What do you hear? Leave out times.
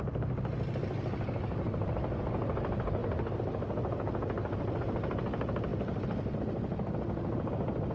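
Boeing CH-47A Chinook helicopter running on the ground with its tandem rotors turning: a steady, rapid blade chop over engine rumble.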